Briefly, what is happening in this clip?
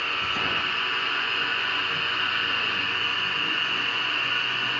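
Motor-driven pottery wheel running: a steady whine over a low hum, holding an even level throughout.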